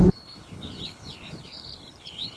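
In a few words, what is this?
drone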